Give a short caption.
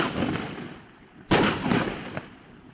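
A 2-inch, 36-shot fireworks cake firing shell after shell.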